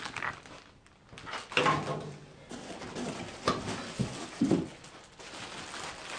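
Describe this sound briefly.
Clear plastic packaging bags crinkling and rustling in irregular bursts as wrapped parts are handled.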